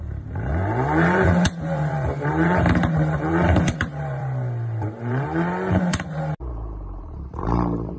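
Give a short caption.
Hyundai i30 N's turbocharged 2.0-litre four-cylinder revved repeatedly through its exhaust, the note climbing and falling in quick blips, with sharp pops and cracks as the revs drop.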